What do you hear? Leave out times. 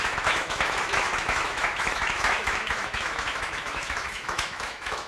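An audience applauding.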